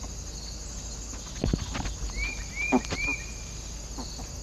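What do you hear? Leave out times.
Night woodland ambience from a trail camera: insects chirping in steady, evenly repeating high pulses and trills.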